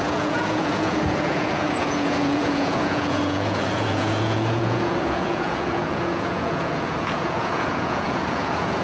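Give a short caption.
Street traffic noise: vehicle engines running under a steady hiss of a busy road.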